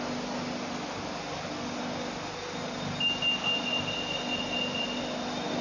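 Steady hum inside a BTS Skytrain car standing at a station with its doors open. About three seconds in, a high, rapidly pulsing beep sounds for about two seconds: the door-closing warning.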